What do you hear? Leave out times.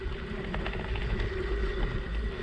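Wind buffeting an action camera's microphone as a mountain bike rides a dirt and gravel single track. Tyres crunch, and the bike rattles and knocks over the bumps.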